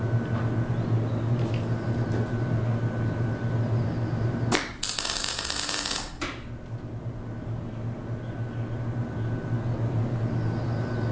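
A single MIG tack weld: the arc strikes with a sharp crack about halfway through and crackles for about a second and a half before cutting off, tacking a new bearing mount onto a steel hydraulic ram. A steady low hum runs underneath.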